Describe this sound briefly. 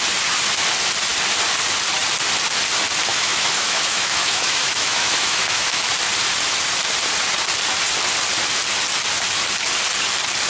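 Steady rain falling, an even high hiss with a few louder single drops ticking now and then.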